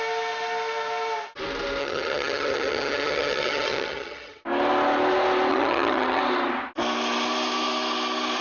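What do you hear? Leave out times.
Steam locomotive whistles: four long blasts, each a chord of several steady notes sounded together, with abrupt cuts between them. The third blast is the loudest.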